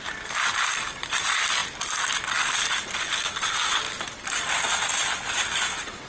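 Empty foil trading-card pack wrappers being crumpled and swept up by hand: a run of irregular crinkling bursts that dies down near the end.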